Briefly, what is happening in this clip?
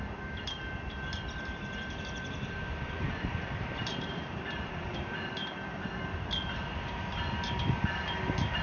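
Approaching BNSF diesel freight locomotives: a rumble that slowly grows louder.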